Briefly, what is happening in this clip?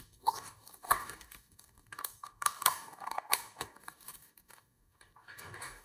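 Soft foam clay and its plastic packaging, a flower-shaped palette and a piping bag, crackling and crinkling under the fingers as the clay is pressed and squeezed out. The sound is a run of irregular sharp crackles that come in clusters, with a quieter stretch early on between them.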